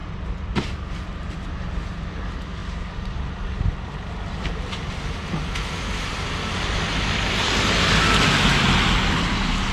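Street traffic on a wet, slushy road: a car passes, its tyre hiss swelling to a peak about seven and a half seconds in and easing off again, over a steady low traffic rumble.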